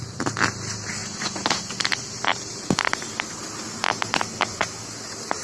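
Cumin seeds crackling in hot oil in a metal kadai: irregular sharp pops, a few at first and coming thicker about halfway through.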